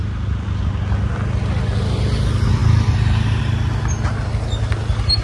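Small motor scooter engines running at riding speed on a dirt road, a pulsing low hum that swells about halfway through. A brief high chirp near the end.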